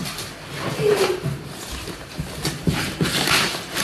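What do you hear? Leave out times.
Cardboard box packaging rustling, crackling and tearing as it is pulled open by hand, with three short, low falling sounds like cooing, the last one the loudest.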